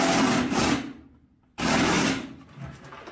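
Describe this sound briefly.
Cordless Ryobi one-handed reciprocating saw cutting through a plastic five-gallon bucket, in about ten short runs that start and stop.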